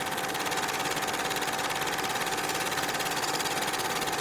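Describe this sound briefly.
A steady machine-like drone: an even hiss with a constant thin whine running through it, unchanging in level.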